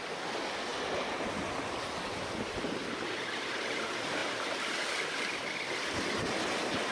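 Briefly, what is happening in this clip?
Small waves washing and breaking over a rocky breakwater.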